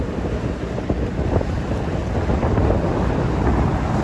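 Wind buffeting the microphone in a steady low rumble, over the wash and splash of choppy seawater.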